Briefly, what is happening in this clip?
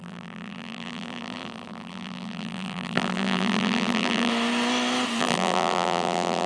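Mitsubishi Lancer Evo IX's turbocharged four-cylinder engine running hard as the car approaches and passes close.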